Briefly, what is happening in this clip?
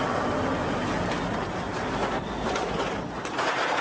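Semi-truck's diesel engine running as the tractor-trailer drives past and pulls through a turn, a loud steady engine sound mixed with road noise.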